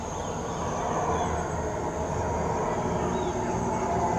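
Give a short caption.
A chorus of howler monkeys howling from the forest.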